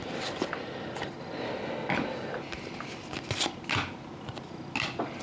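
A stack of trading cards being flipped through by hand: soft sliding and rustling of card stock, with a handful of short clicks and snaps as cards are moved, the sharpest about three and a half seconds in.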